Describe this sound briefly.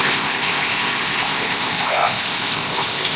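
Steady rush and patter of water from a children's pool's fountain jets and sprays, with faint children's voices.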